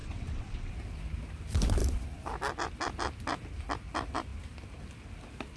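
Monk parakeets moving about a hollow-log nest: a loud double thump about two seconds in, then a quick run of about eight short, sharp sounds at roughly four a second.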